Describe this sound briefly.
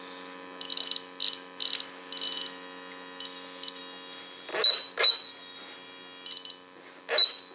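A computer RC transmitter beeping in short high tones as its programming keys are pressed, over a steady servo buzz.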